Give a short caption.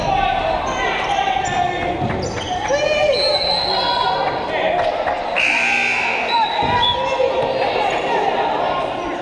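Basketball game in a gym: a basketball bouncing on the hardwood court, with voices of players, coaches and spectators calling out throughout, echoing in the hall.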